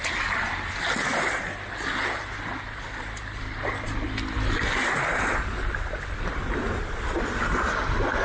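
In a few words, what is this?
waves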